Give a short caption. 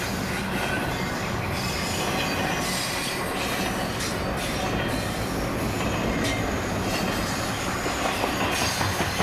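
Double-stack container train's well cars rolling past: a steady rumble and rattle of steel wheels on the rails.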